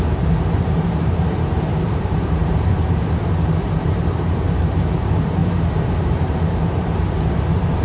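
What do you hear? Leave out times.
Payne gas furnace running steadily: an even low rumble with a hum, without change.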